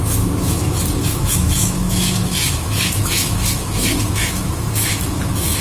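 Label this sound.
safety razor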